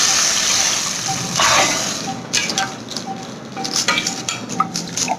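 Hot oil with fried cumin seeds, a tadka, is poured from a steel ladle into spiced yogurt and sizzles loudly, fading over about two seconds with a second short burst. After that the steel ladle clinks against the steel pot as the yogurt is stirred.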